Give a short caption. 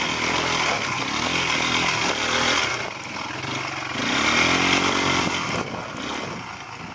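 Quad bike (ATV) engine revving up and down under changing throttle while riding, its pitch rising and falling over and over.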